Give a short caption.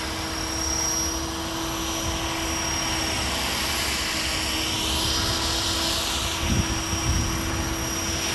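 Tarot 500 electric RC helicopter spooling up.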